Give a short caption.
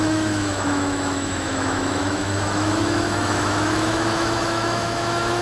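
ParkZone Icon A5 RC plane's electric motor and propeller whining steadily as heard from its onboard camera, the pitch dipping briefly a few times.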